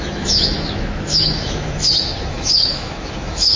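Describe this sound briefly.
A bird chirping over and over.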